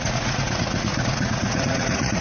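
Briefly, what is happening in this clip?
Petrol-engine tamping rammer (jumping jack compactor) running, its foot pounding the soil in rapid, regular strokes as it compacts the backfill of an excavation hole.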